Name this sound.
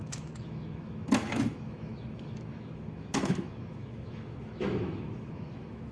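rocker arm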